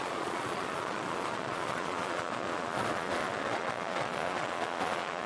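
Surf washing on the beach with wind, an even rushing noise that slowly grows louder.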